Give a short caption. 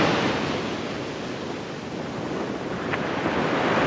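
Sea waves breaking and washing up a sandy beach.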